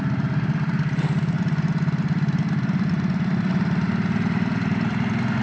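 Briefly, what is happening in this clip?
Motorcycle engine running steadily while riding.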